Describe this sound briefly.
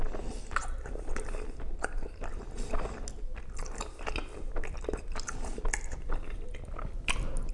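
Close-miked chewing and lip smacking of soft ravioli in tomato sauce, a steady run of small wet clicks.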